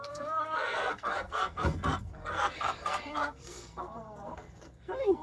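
Olive egger hen clucking and squawking as she is picked up and held, with a loud run of calls in the first half and shorter clucks near the end.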